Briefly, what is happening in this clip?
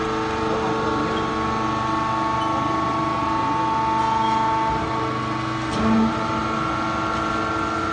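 Wood sawdust pallet hot press machine running: a steady industrial machine hum made of several held whining tones.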